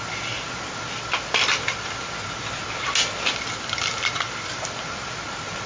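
Scattered light clicks and taps: a cluster about one and a half seconds in, the sharpest about a second and a half later, and a few softer ones after. A faint steady high-pitched whine runs underneath.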